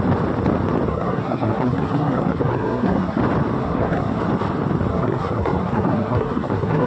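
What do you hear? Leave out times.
Passenger train running at speed, heard from an open coach door or window: a steady rumble of the coaches on the track mixed with wind blowing on the microphone.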